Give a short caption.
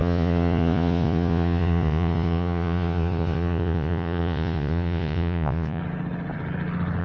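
Helicopter flying circles overhead: a continuous rotor beat and engine drone.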